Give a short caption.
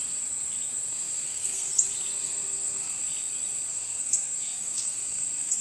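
A chorus of insects.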